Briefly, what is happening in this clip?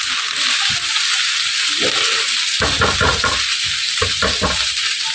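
Chopped onions with garlic and ginger paste sizzling in hot oil on a tawa, while a slotted spatula stirs and scrapes, knocking against the pan.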